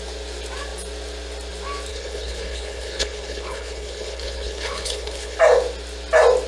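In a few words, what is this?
dog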